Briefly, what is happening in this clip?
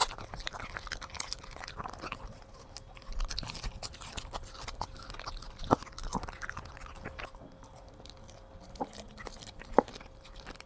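A corgi biting and chewing hand-fed raw food and treats.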